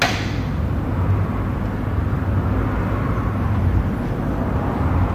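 Steady low hum, with one sharp click shortly after the start and a few faint ticks as a black plastic dash trim piece is handled and set down on the bench.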